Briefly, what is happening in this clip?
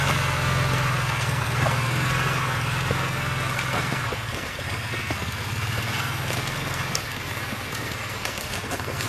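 Kawasaki utility vehicle's engine running as it drives off over snow, growing steadily fainter as it moves away.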